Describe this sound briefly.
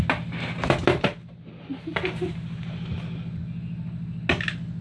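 Cat playing with a peacock feather on a cardboard box.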